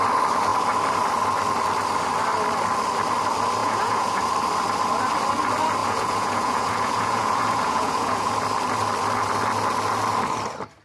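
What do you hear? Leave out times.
Electric food processor running steadily as it grinds onions, peppers and herbs into a seasoning paste.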